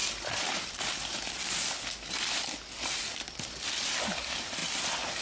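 Irregular knocks and scrapes of a machete blade working into weedy soil, with dry leaves and stems rustling and crackling.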